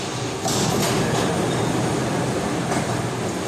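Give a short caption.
Steady hum inside a Kawasaki–CRRC Sifang CT251 metro train car standing at a station.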